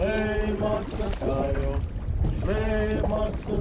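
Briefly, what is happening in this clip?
A chant sung in a Native California language, in short phrases of held, sliding notes with brief pauses between them, over a low background rumble.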